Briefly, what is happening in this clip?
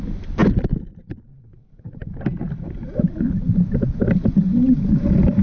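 Muffled rush and rumble of water around a submerged action camera as a spearfisher swims and dives, with scattered knocks and clicks.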